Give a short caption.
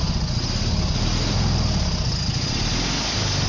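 A 16 hp 656 cc twin-cylinder Briggs & Stratton engine running through dual chrome exhaust pipes taken from a police motorcycle.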